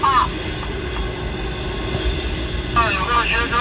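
Steady low rumble of a passenger train running, heard from inside the carriage, with a short voice about a quarter second in and Mandarin speech from about three seconds in.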